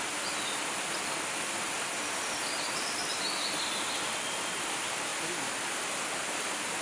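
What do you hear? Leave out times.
Steady rush of a waterfall pouring onto rocks, with short bird chirps scattered over it.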